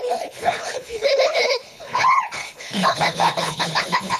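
Children laughing and squealing while play-wrestling, with a short high squeal that rises and falls about halfway through. A deeper voice laughs in short pulses near the end.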